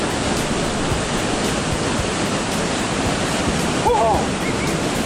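Waterfall pouring into its plunge pool: a steady, even rush of water. A short voice sounds briefly about three and a half seconds in.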